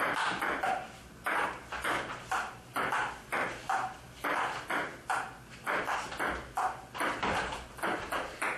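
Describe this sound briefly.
Table tennis rally: a ping-pong ball clicking off the paddles and the table in a quick, steady run of sharp ticks.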